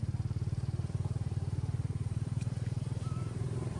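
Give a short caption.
A small engine runs steadily with a low, pulsing rumble.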